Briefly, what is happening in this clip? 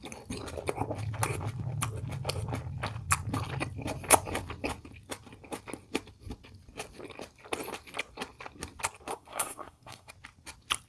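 Close-miked chewing of a mouthful of tofu and kimchi.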